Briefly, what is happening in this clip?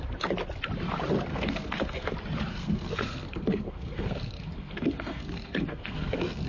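Choppy water slapping and splashing against the hull of a drifting jet ski, irregular and continuous, with wind buffeting the microphone.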